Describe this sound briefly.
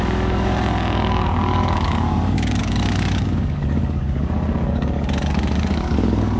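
ATV engine running under way.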